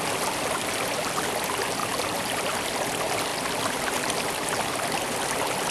建農里, Taitung City - Small streams
Small streams
Zoom H2n MS+XY
Taitung County, Taiwan